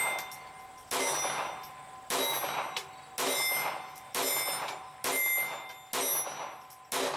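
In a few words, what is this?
pistol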